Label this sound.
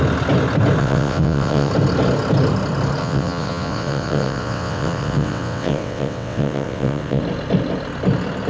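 tipper truck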